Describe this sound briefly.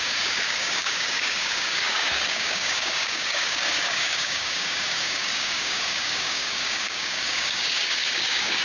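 Waterfall pouring into a rock pool, a steady rushing hiss, with two spells of splashing from someone swimming.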